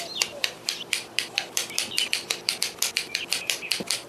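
Kitchen shears snipping apart the links of a string of homemade hot dogs. It is a fast, even run of sharp blade clicks, about four or five a second.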